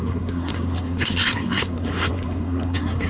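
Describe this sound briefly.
Close-miked eating sounds of chicken and rice taken by hand.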